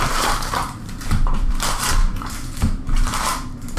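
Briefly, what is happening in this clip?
Foil trading-card packs being handled and torn open: many short crinkles and rustles of the wrappers.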